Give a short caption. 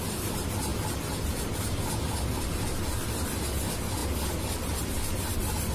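Oil pastel scribbling on paper, a steady scratchy rubbing made of quick back-and-forth strokes as a circle is coloured in.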